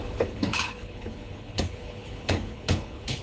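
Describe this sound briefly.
A few light metal clinks of tongs and a ladle in a stainless steam tray.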